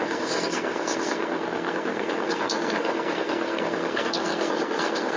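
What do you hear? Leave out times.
A steady mechanical hum, with a small Yorkshire terrier working at a bowl over it.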